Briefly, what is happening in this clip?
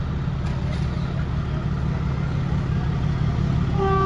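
Metre-gauge YDM diesel locomotive approaching, its engine a steady low rumble that grows gradually louder.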